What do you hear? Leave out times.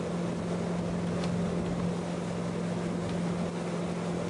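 Centurion Typhoon 23 ft wakeboard boat's engine running steadily at towing speed, with the rush of its churning wake and the wind.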